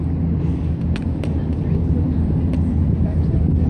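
Outdoor harbourside ambience: a steady low hum with a few faint clicks.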